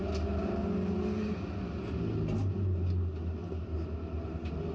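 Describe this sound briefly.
Subaru STI race car's engine heard from inside the cabin at racing speed.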